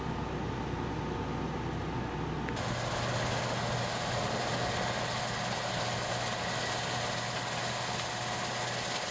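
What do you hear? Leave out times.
Case IH combine harvester running under load while cutting soybeans: a steady machine drone.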